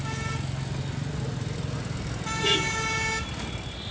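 Motorcycle engine running steadily in street traffic, heard from the pillion seat. A vehicle horn honks twice, each blast under a second: once at the start and again about two and a half seconds in.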